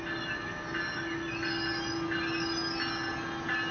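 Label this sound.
electric train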